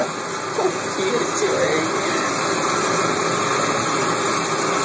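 A steady rushing, fan-like noise that swells about a second in and then holds level, with a brief voice sound near the start.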